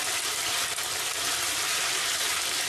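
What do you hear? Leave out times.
Spaghetti sizzling in a hot pan as it is tossed with chopsticks: a steady hiss.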